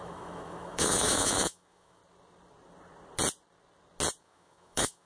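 Handheld 600,000-volt stun stick discharging with a loud electric crackle. The first burst lasts under a second, about a second in, and three short zaps follow about a second apart.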